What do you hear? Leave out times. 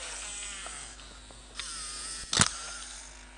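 i-Cybie robot dog's servo motors whirring in two spells as it moves its legs.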